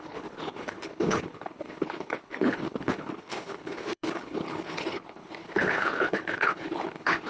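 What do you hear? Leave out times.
Close-miked chewing of hard, dry clay pieces: irregular crisp crunches and mouth clicks.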